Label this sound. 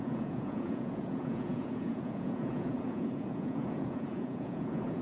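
freight train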